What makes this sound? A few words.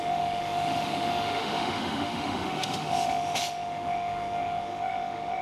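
crossing bell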